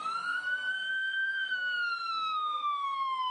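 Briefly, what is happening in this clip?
Fire engine siren on a slow wail.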